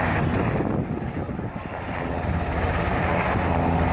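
Coast guard search-and-rescue helicopter hovering low over the sea, its rotor and engines running steadily, mixed with the rush of wind and surf. The sound dips briefly about a second in, then comes back to full strength.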